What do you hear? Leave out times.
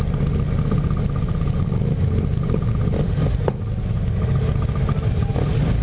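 Cruiser motorcycle engine running at low road speed, heard close from the bike itself, with the engines of other motorcycles riding alongside in a slow column. A steady low rumble with small swells and dips as the throttle opens and closes.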